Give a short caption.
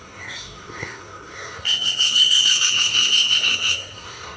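Animal calls: short faint calls come and go.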